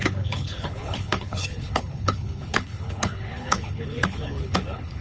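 Knife chopping through fish on a wooden chopping block: a steady run of sharp chops, about two a second.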